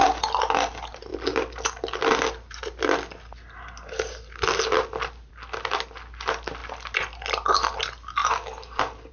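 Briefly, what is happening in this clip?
Biting into and chewing a white-strawberry tanghulu: the hardened sugar-candy coating crunches irregularly between the teeth.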